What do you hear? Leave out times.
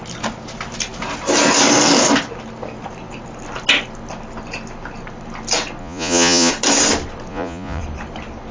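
Noodles slurped up close to the microphone: about five long, loud slurps of jjajangmyeon.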